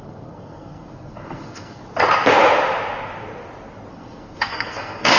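65 kg barbell with Eleiko bumper plates clanking in a clean: a loud metallic crash that rings on about two seconds in as the bar is pulled and caught on the shoulders, a few light clicks, then a second loud crash near the end.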